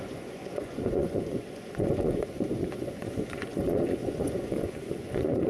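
Blizzard wind buffeting the microphone in uneven gusts, easing through the middle and swelling again near the end.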